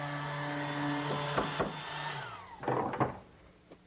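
A small electric power tool's motor hums steadily, then is switched off and winds down about two and a half seconds in. A hammer strikes a nail set in a few sharp taps, setting the nails in the wooden face frame.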